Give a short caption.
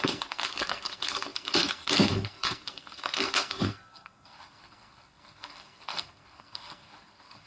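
White paper bag crinkling and rustling as it is unfolded and opened by hand.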